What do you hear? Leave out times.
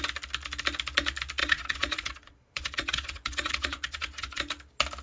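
Keychron K6 mechanical keyboard with stock Gateron Blue clicky switches, stock case and stock stabilizers, typed on at a fast pace: a dense run of key clicks broken by several brief pauses.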